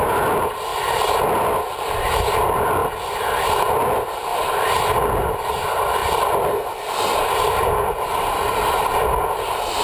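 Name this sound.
rocket vibration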